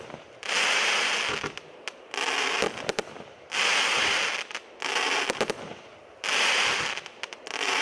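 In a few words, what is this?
firework cake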